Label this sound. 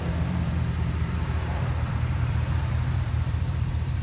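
truck engine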